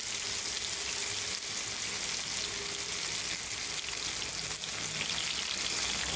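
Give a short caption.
Masala-coated pearl spot fish shallow-frying in hot oil in a pan, a steady dense sizzle as the first side fries.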